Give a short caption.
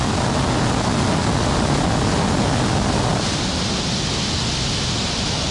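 Liquid bi-propellant rocket engine on a static test stand firing with a steady, loud, hissing roar.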